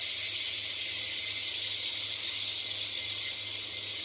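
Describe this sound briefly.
Hot cooking oil sizzling steadily in a pan from the fried salted fish, slowly dying down, over a low steady hum.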